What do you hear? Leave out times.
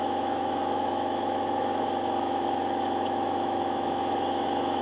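A diesel engine of a river ferry running steadily: an even, unchanging drone with a hum of several steady tones.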